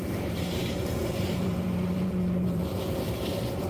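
Trailer-mounted leaf vacuum running at a steady drone, with a constant low hum, while its wide suction hose draws up leaves from a lawn.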